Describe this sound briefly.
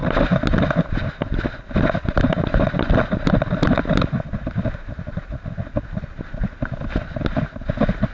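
Knocking and rubbing of an SJ4000 action camera jostled on a moving dog's chest harness.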